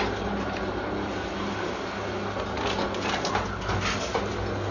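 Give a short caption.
Paper plate making machine running.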